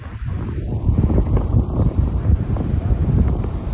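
Wind buffeting the phone's microphone outdoors, an irregular gusty low rumble with no clear tones.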